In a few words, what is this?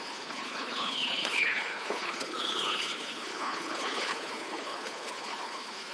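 animal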